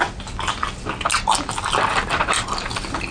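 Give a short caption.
Close-miked eating sounds of a person chewing spicy chicken feet: irregular bites, crunching and wet chewing clicks.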